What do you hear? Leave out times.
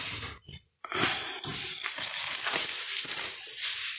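Clear plastic sleeves on vinyl LP records crinkling and rustling as a hand flips through the stack, one record after another.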